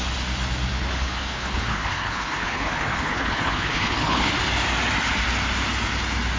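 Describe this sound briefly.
Road traffic on a wide street: cars passing in a steady noise of tyres and engines, with a deeper rumble through most of the stretch.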